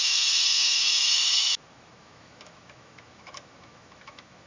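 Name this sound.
spray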